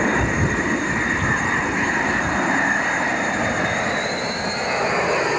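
Aircraft flying a slow, low pass in landing configuration, gear and flaps down: steady engine noise with a high whine that climbs in pitch about three and a half seconds in.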